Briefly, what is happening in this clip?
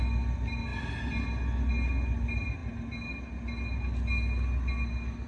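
Diesel locomotive running as it moves slowly along the track, its engine a steady low rumble.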